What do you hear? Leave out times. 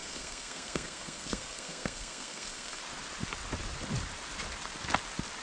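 Steady rain hissing down on rocky ground.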